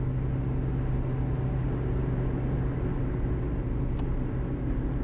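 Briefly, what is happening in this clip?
Steady road noise inside a car's cabin while cruising on a motorway: tyre noise on the road surface and engine drone, with a strong low hum that stays level throughout.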